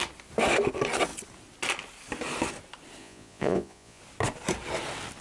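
Handling noises as a dive-tank-shaped watch box is lifted out of its cardboard carton: scattered knocks and brief rustling, with the loudest knock about three and a half seconds in as it is set down on a wooden table.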